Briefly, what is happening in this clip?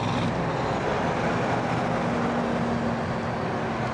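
Road traffic noise from a highway.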